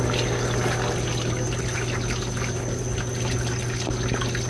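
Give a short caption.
Bullfrog Spa hot tub with its jets running: water churning and splashing around a person in the tub, over the steady hum of the pump.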